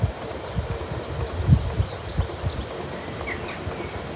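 Small birds chirping in short, high, rising notes, over a faint low rumble broken by occasional dull thumps, the strongest a little after a second in.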